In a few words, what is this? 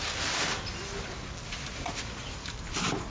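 cardboard box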